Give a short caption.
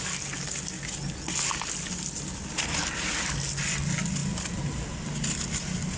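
A crumbly sand-cement block breaking apart in the hand over a tub of water, a gritty crunching and crackling in many short bursts, with crumbs and dry grit pattering and pouring into the water. A steady low hum sits underneath.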